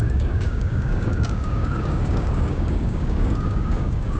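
Wind buffeting the microphone in a steady low rumble, with a thin whistle that wavers up and down in pitch through most of it.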